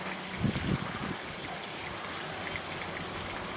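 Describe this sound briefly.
Steady outdoor background rush, an even hiss with no distinct source.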